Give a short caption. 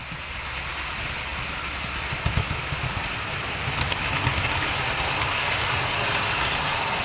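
Model Class 66 diesel locomotive and its container wagons running past on the layout's track.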